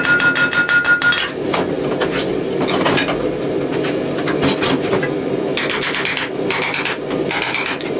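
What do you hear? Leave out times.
Hand hammer striking red-hot steel.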